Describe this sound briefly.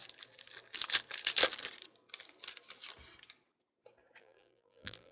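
Foil wrapper of a 2014 Panini Crown Royale card pack being torn open and crinkled by hand.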